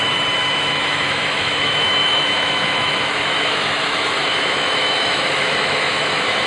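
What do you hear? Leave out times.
Upright vacuum cleaner running on carpet: a steady rush of air with a high motor whine.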